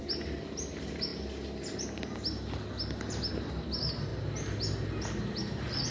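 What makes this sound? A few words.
bird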